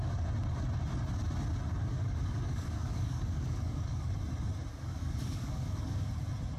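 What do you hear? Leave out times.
Union Pacific diesel-electric freight locomotives passing close by, with a loud, steady low engine rumble.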